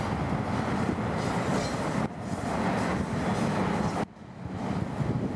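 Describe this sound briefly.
Canadian Pacific Expressway piggyback train's trailer-carrying flatcars rolling past: a steady loud rumble and clatter of wheels on rail, dipping briefly a few times.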